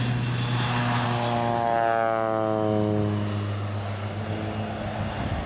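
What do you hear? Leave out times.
Propeller-driven crop-spraying airplane flying low past.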